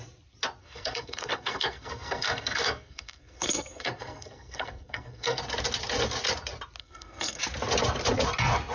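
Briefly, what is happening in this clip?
BMW E46 exhaust pipe rattling and clunking in irregular bursts as it is shaken by hand at its clamped sleeve joint, which is loose and leaking.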